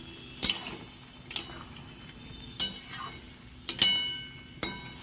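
Spatula stirring chana dal and vegetables in a metal kadai: about six faint scrapes and clinks roughly a second apart, a couple of them ringing briefly off the pan.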